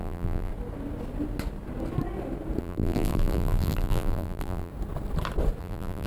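A metal spatula scraping and tapping against a non-stick kadai while stirring onion, garlic and green-chilli paste as it fries. Irregular scrapes and taps, busier and louder in the second half.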